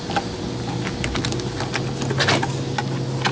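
Light clicks and snaps of the laptop display's plastic-rimmed back cover being pressed into place around the screen panel by hand. The clicks come scattered, with a short cluster about two seconds in.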